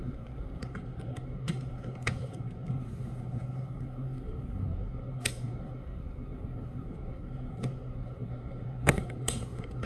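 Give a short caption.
Hasselblad XPAN II and a 35mm film cassette being handled while loading: scattered sharp plastic and metal clicks.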